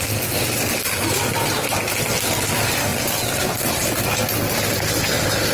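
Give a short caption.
Eggplant slices and egg frying in an aluminium wok on a gas burner, with a steady sizzle and sharp clinks of a metal spoon against the pan now and then.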